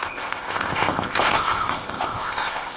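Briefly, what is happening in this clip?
Footsteps of a walker and a dog moving through leaf litter and fallen twigs, with several sharp cracks.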